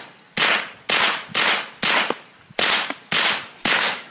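A .22 rifle fired unsilenced in quick succession: nine sharp shots, about two a second, each with a short echoing tail.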